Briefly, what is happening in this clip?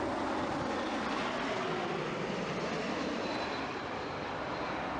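Embraer E190 twin-jet airliner with General Electric CF34 turbofans passing low on landing approach: a loud, continuous rush of jet engine noise.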